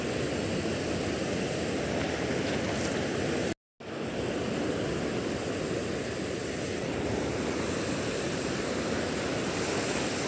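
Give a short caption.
Steady, loud rushing of ocean surf breaking on the beach, mixed with wind noise on the microphone.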